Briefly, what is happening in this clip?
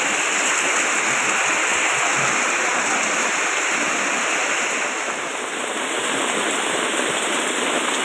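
Heavy tropical downpour: a dense, steady hiss of rain pouring down.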